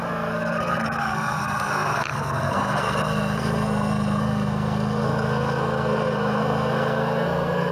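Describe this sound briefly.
Rally cars at speed on a gravel stage. An engine grows louder and revs hard as a car approaches.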